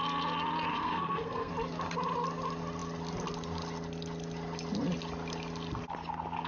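Keurig single-cup coffee maker brewing: its pump hums steadily while a thin stream of coffee pours into a mug. One click comes about six seconds in.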